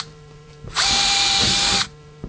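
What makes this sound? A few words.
cordless drill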